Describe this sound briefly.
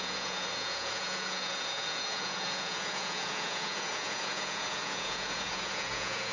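Steady machine noise: a continuous hiss with a low hum under it, unchanging in level.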